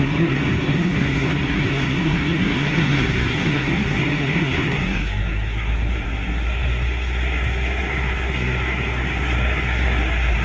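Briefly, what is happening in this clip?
Massey Ferguson 6615 Dyna-6 tractor's four-cylinder diesel engine running steadily under load while pulling a silage trailer.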